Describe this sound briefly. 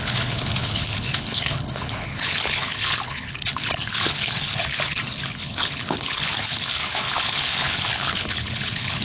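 Hands crushing clumps of dry sand-cement.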